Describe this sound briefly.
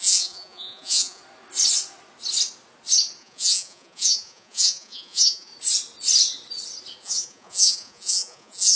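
House sparrows chirping.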